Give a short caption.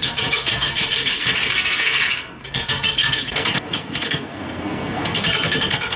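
A long-handled turning gouge cutting into a large log spinning on a wood lathe: a hissing scrape of shavings being peeled off.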